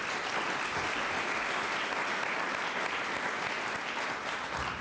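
Audience applauding: a dense, steady clapping that starts abruptly and begins to die away near the end.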